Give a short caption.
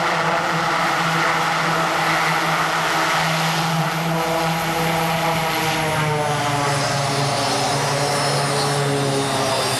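Short SC-7 Skyvan's twin turboprop engines running on the ground with a high turbine whine.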